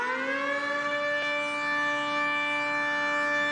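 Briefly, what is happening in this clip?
Federal Signal 3T22 three-tone outdoor warning siren on a test run.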